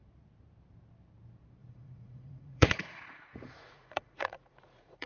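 A CZ ZKM 468 single-shot .22 Long Rifle rifle fires one shot about three seconds in, a single sharp crack with a short echoing tail. A few smaller metallic clicks follow as the bolt is worked.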